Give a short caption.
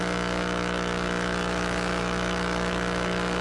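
Electric motor and propeller of an FPV model plane in flight, heard through the onboard camera's microphone as a loud, steady drone.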